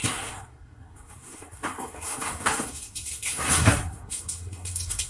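Small hard objects being handled on a tabletop: scattered clinks, scrapes and knocks, with one louder knock about three and a half seconds in.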